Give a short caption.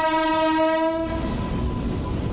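Train rolling over a steel truss bridge, heard from aboard as a steady rumble.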